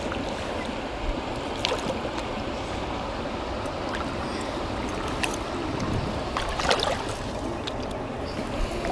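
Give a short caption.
Steady rush of flowing stream water, with a few light clicks and knocks now and then.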